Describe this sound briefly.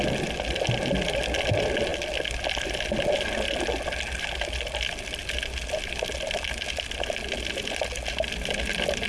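Underwater sound of a coral reef heard from a camera in the water: a steady watery hiss with dense fine crackling, and irregular low swooshes of water moving past the camera.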